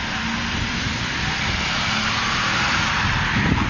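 Outdoor city ambience: a steady rush of traffic noise that swells slightly in the middle, over an uneven low rumble of wind on the microphone.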